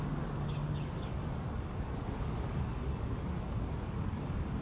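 Steady city traffic noise, a low rumble with no single vehicle standing out, and three faint short high chirps about a second in.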